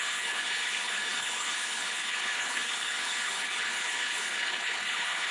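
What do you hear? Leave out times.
Automatic wood-turning copy lathe running steadily: a constant pitched machine hum over a hiss, holding the same level throughout.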